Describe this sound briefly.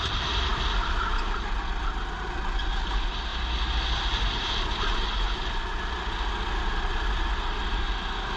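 Race kart engine running under load, its pitch slowly rising and falling as the kart accelerates out of corners and slows into them. A heavy, steady low rumble of wind buffets the helmet-mounted camera's microphone.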